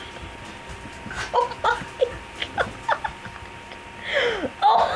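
Young women laughing in disgust: a run of short, breathy bursts of laughter, then a louder squealing laugh that slides down in pitch near the end.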